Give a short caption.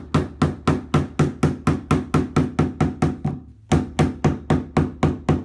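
Hammer striking the handle of a screwdriver braced against the edge of a corroded bathtub drain flange, knocking the drain round to loosen it because its centre is too corroded to grip.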